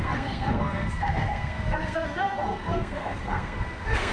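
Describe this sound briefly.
Riding the Dumbo the Flying Elephant ride.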